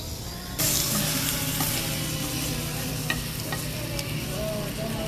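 Slices of beef sizzling on a hot tabletop Korean barbecue grill pan. The sizzle comes in loud about half a second in, with a few light clicks of metal tongs on the pan.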